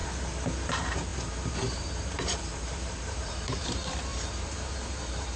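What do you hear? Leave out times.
Kitchen knife knocking and scraping on a cutting board while minced raw tuna is gathered: a few scattered sharp taps.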